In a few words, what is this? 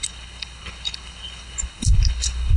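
computer keyboard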